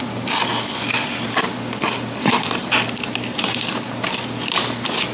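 Razor blade slicing through clear plastic packing tape on a cardboard box: faint scratchy cuts and small clicks, with one sharper click near the end.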